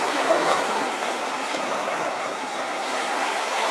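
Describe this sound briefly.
Sea surf washing over a low concrete breakwater.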